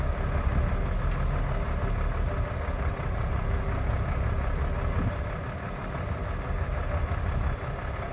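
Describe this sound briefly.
Boom truck's diesel engine running with its hydraulic system working the outriggers and aerial boom.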